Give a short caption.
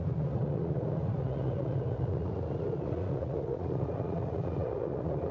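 The roar of a tornado: a loud, steady rushing wind with a deep rumble underneath, unbroken throughout.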